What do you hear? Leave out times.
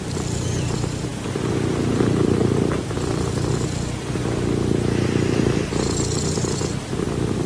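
Domestic cat purring steadily while being stroked on the head.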